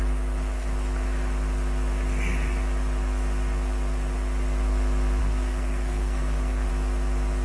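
Steady electrical mains hum with a buzzy stack of overtones, unchanging throughout, picked up by the recording setup while the narrator is silent.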